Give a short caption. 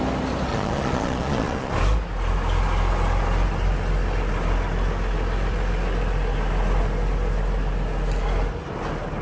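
Vintage Mercedes-Benz Unimog's engine running as the truck rolls past at low speed.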